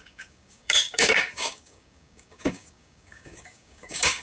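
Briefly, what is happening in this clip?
Irregular metallic clinks, clicks and short scrapes from a Honda snowblower's recoil starter being taken apart by hand, as a screwdriver works at the starter reel inside its metal housing.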